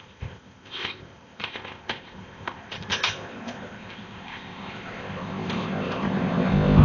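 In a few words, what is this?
screwdriver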